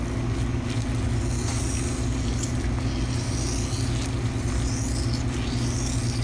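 KTM 1290 Super Adventure hydraulic steering damper being stroked in and out by hand, giving a faint gritty, sandy scratching and hiss as the shaft slides. The owner takes it for dirt inside the leaking damper, with some of the noise coming from air and oil. A steady low hum runs underneath.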